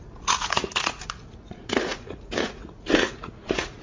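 A large dog mouthing and nibbling at a man's ear: a run of wet, crunching chewing noises, roughly two a second.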